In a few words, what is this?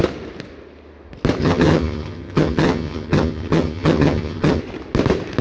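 fireworks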